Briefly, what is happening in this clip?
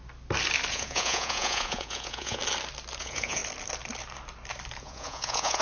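Thin clear plastic Lego parts bags crinkling loudly in several bursts as they are handled and opened, with sharp clicks of small plastic bricks among them.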